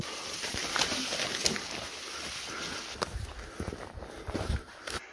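Footsteps and rustling of a person walking through dry scrub, with scattered sharp clicks of twigs and brush against the body.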